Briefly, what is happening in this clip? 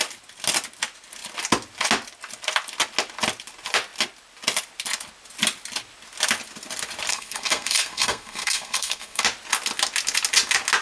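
A European ground squirrel's claws scratching and picking at sticky tape on a wall: a rapid, irregular run of sharp clicks and scrapes.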